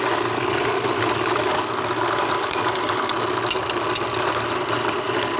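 Food processor motor running steadily, its blade spinning a thick, sticky carob, date and pecan mixture, with a couple of sharp clicks near the middle.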